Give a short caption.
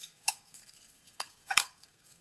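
Hard plastic parts of a coffee pod carousel being unwrapped and handled.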